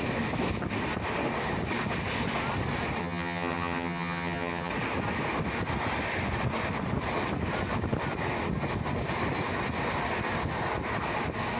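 Steady rush of wind buffeting the microphone at an open window, over the running noise of a moving vehicle.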